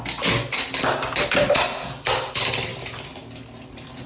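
Handling noise: a quick, uneven run of sharp clicks and taps, about nine in the first two and a half seconds, then a softer fading rustle.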